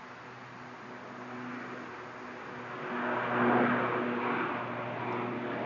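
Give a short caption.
Twin-engine turboprop airliner, a De Havilland Canada Dash 8, landing.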